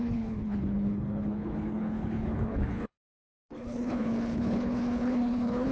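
Small hatchback rally cars' engines running hard, the engine note wavering up and down as they work through a tight tyre-marked course. The sound cuts out completely for about half a second a little past halfway, then a second car's engine is heard.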